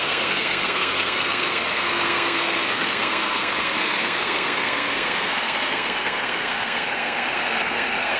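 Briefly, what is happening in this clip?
A 2010 Dodge Challenger SRT8 winding down on a chassis dyno, heard from inside the cabin: a loud drivetrain and roller noise whose whine falls slowly in pitch as it coasts down after a full-throttle pull.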